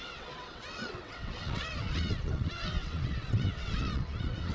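A black-tailed gull colony calling: many gulls giving short, overlapping calls that rise and fall in pitch, several a second, with one louder call near the end, over a steady low rumble.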